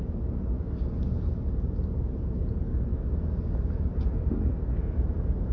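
Steady low rumble inside a car's cabin, its engine idling while the car stands in heavy traffic.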